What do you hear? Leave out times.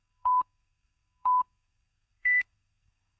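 Countdown leader beeps.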